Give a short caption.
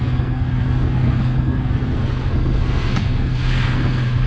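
A motorboat running at speed through choppy sea: the engine's steady low hum under the rush of water along the hull and wind on the microphone, with spray splashing up several times.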